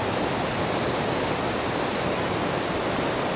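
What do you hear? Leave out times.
Steady rush of a fast mountain river, unbroken throughout, with a constant high-pitched hiss sitting over it.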